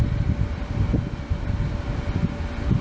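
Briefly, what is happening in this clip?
Ultrasonic cleaning tank in operation: a steady machine hum with a thin constant tone, over an uneven low churning rumble.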